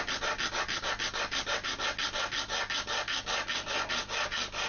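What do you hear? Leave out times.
Fine crosscut-toothed Tamiya hobby saw cutting through the pour stub of a resin part with quick, rapid back-and-forth strokes.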